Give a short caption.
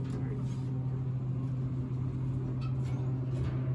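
Otis traction elevator car riding down: a steady low hum.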